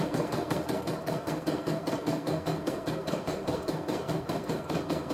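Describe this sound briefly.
CNY E960 computerized embroidery machine stitching a design: the needle runs in a fast, steady rhythm while the embroidery arm moves the hoop.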